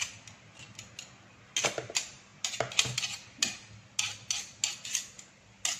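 Metal spoon tapping and scraping against the wire beaters of a hand mixer to clear off thick ice cream mix, giving a string of short, irregular metallic clinks.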